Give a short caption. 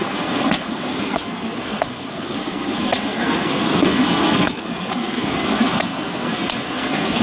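Machete chopping into the thick husk of a green coconut.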